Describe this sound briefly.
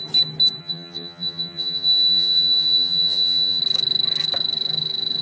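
Piezo buzzer on a PSoC 4 caliper display sounding a single high-pitched beep as the warning for the active X-axis limit.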